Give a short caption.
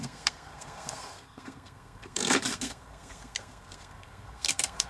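Duct tape being pulled off the roll and wrapped round a plastic vacuum hose and hairdryer joint: short bursts of rapid crackling as the tape peels off.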